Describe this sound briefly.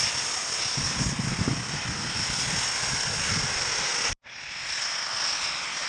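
Steady rushing wind on a GoPro's microphone while riding downhill, mixed with the hiss of sliding over snow.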